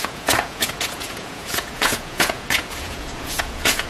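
Tarot cards being shuffled by hand: a string of about ten irregular, sharp card flicks and snaps.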